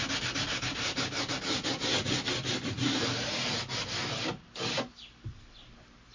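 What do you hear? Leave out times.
Sandpaper rubbed by hand in quick back-and-forth strokes on the wooden rim of a kayak's cockpit opening.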